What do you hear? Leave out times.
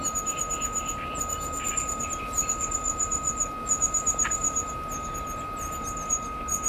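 Cuckoo chick begging for food in the nest.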